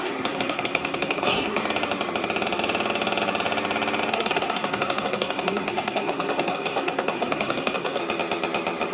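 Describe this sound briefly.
Husqvarna 266 XP two-stroke chainsaw running steadily on a custom-built expansion pipe in place of its stock muffler.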